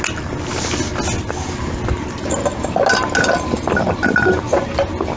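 Table sounds during a meal: small clicks and clinks of dishes and utensils, with a stretch of drinking from a glass mason-jar tumbler about two and a half seconds in. A single sharp knock near the end is the loudest sound.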